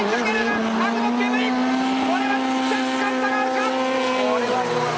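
Drift cars' engines held at high revs through a tandem slide, a steady engine note that drops lower about four and a half seconds in.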